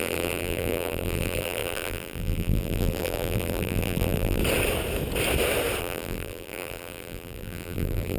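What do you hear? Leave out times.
Wind rushing over an action camera's microphone as a skier descends, with skis hissing and scraping across the snow.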